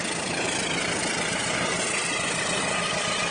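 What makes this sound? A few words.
train horn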